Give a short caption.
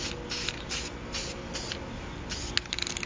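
Aerosol spray paint cans hissing in many short bursts, busiest in the first two-thirds and sparser later, with a few sharp knocks in between.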